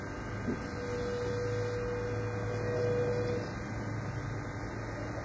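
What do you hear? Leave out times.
Two steam locomotives approaching side by side on parallel tracks, a steady low running sound with whistle notes.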